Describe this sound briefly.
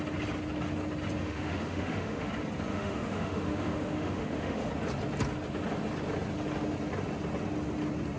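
Diesel engines of a W50 DC cold milling machine and a New Holland skid steer with a sweeper broom, running steadily under load while milling and sweeping asphalt, with a drone that comes and goes.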